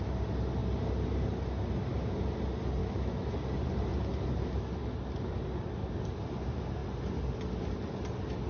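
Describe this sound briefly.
Steady engine and road noise of a truck cruising at highway speed, a continuous low rumble with tyre hiss, heard from the cab.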